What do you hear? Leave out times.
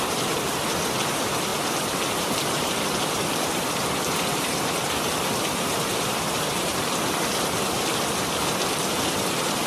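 Steady rain-like hiss.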